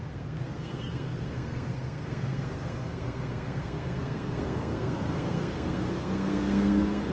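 Street traffic: a vehicle engine running steadily, with one vehicle growing louder and rising slightly in pitch as it passes about seven seconds in.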